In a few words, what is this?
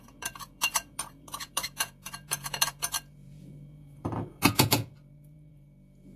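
spoon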